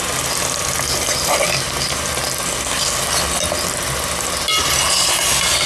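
Fish pieces frying in masala in a metal pot, sizzling steadily as they are stirred in the last stage of cooking a fish qorma. A few sharp clicks against the pot come near the end.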